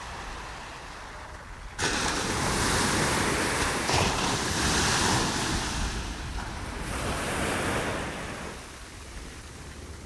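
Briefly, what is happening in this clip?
Ocean surf breaking on a sandy beach.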